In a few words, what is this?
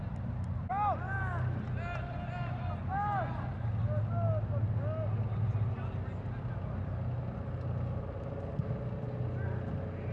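shouting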